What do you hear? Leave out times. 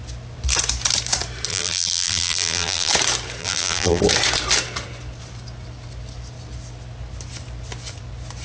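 Foil wrapper of a Magic.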